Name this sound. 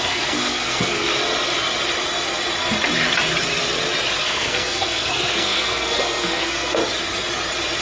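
water tap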